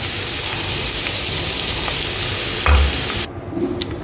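Sliced bitter gourd sizzling steadily as it fries in oil in an aluminium pan, with a single sharp knock about three seconds in. The sizzle then cuts off suddenly, giving way to quieter stirring.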